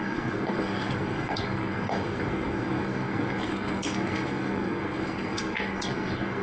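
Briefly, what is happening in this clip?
Peanuts being mixed by hand with flour and spices in a stainless steel bowl: irregular clinks and taps of fingers and nuts against the steel, over a steady low hum.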